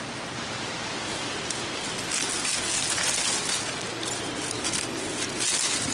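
A cat pouncing and scrabbling in grass and dry leaves: crackling rustles in two bursts, about two and a half seconds in and again about five and a half seconds in, over a steady background hiss.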